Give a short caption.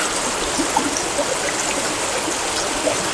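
Steady rain falling.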